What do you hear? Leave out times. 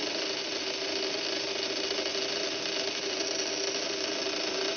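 Reefbot aquarium water tester's pumps running with a steady mechanical hum as it flushes and drains its test chamber between rinses.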